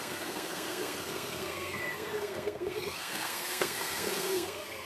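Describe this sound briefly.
Handheld electric drill mounted in a homemade lever-operated mortising jig, boring a row of holes into timber to cut a mortise.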